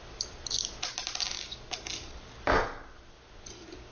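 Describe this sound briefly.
Scattered plastic clicks and rattles from a Dell Latitude D630 laptop's casing being handled and pried apart by hand.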